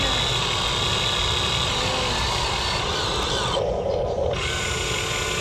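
Electric motors and gearboxes of a radio-controlled excavator whirring steadily as its boom and bucket move. The sound changes abruptly a little before four seconds and again near the end.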